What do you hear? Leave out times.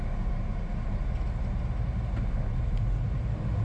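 Semi-truck's diesel engine heard from inside the cab, idling steadily while stopped at a light.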